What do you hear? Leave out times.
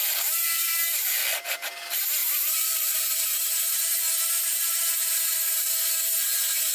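Corded electric drill with a hole-cutting bit boring a cable hole through a wooden drawer front.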